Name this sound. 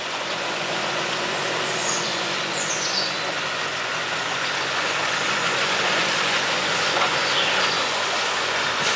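off-road vehicle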